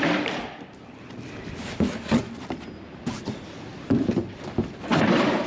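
Cardboard shipping box being opened by hand: flaps and sides scraping and rustling twice, with a few sharp knocks and thumps in between.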